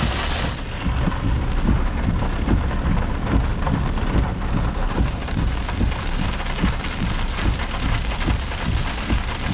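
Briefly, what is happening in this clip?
Heavy rain pouring down on a car, heard from inside the cabin as a dense, steady patter of drops.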